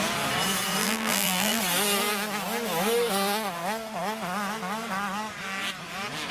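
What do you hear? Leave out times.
85cc two-stroke motocross bike engines revving hard on and off the throttle, more than one at once, their pitch rising and falling quickly as the riders work the track.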